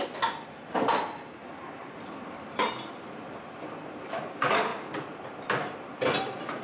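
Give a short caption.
Hammer tapping a brake rotor to seat it snug on the wheel hub: about a dozen sharp metallic knocks at irregular spacing, some ringing briefly.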